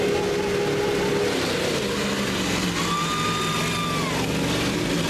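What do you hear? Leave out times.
Pickup truck engines running hard under load in a truck tug of war.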